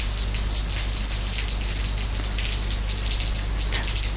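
Heavy rain falling, a steady dense hiss of many small drops heard through closed windows, with a steady low electrical hum underneath.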